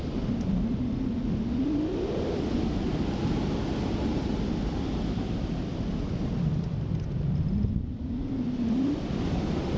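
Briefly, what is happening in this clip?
Wind rushing over the microphone of a camera fixed to a tandem hang glider's wing frame in flight: a loud, steady roar, with faint tones that slowly rise and fall in pitch.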